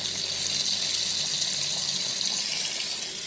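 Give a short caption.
Kitchen tap running a steady stream of water onto raw chicken pieces in a plastic basin in a sink, a continuous splashing hiss.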